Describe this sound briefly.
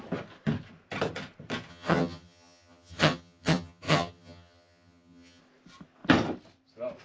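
Repeated wooden knocks and thuds as a long steam-bent frame is worked and pushed into place against the boat's wooden hull frames, coming in irregular runs with short pauses.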